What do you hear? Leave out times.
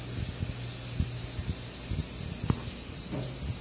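Dog air licking: short, irregular wet tongue-and-lip smacks and clicks over a steady hiss.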